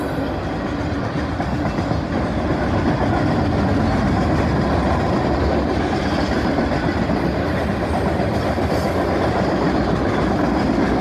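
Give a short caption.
Freight train of boxcars and tank cars rolling past close by: a loud, continuous rumble and rattle of steel wheels on the rails that swells and eases as the cars go by.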